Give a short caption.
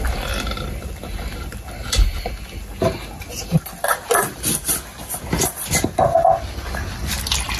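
Scattered clinks and knocks of a container against a ceramic bowl, with soft wet pouring as a blended vegetable purée is tipped over raw goat meat.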